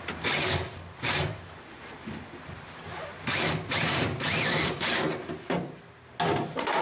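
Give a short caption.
Cordless drill boring into the steel firewall of a BMW E36 in several short bursts.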